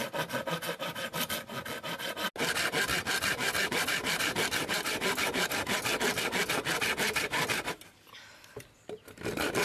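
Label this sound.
hand saw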